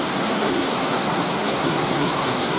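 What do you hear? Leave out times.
Fukuroda Falls, a tiered waterfall, rushing steadily as its water pours in many thin streams down and over the rock face.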